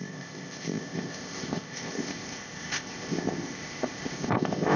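Amphibious boat's engine running steadily as it moves through the shallows towards the beach, with one sharp, loud click about four and a half seconds in.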